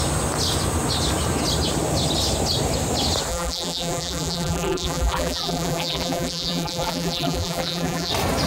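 Small birds chirping: short high chirps repeated in quick clusters every half second or so, over a faint steady outdoor hum.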